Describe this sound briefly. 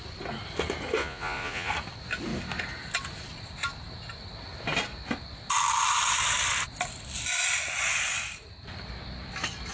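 Aluminium mess tin handled to cook rice.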